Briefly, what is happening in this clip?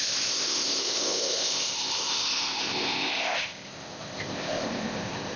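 Rain falling in a steady, loud hiss.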